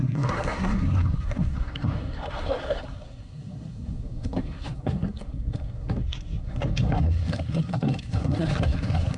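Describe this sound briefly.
Shallow water sloshing and splashing in uneven swells as a person wades and sweeps a pair of long-handled scoop nets through it, with a sharp knock now and then.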